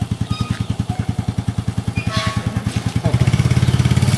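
Motor scooter's small single-cylinder engine idling with an even, rapid pulsing beat. It picks up and gets louder about three seconds in as the throttle is opened a little.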